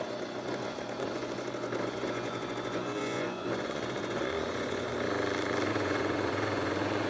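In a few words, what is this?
blender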